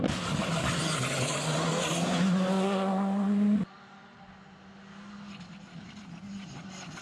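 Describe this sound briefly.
Rally car engine running at steady high revs.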